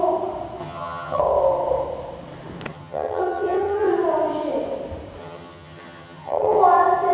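A high voice making long, wordless wavering calls, about three or four of them with short gaps between, each sliding down in pitch at its end.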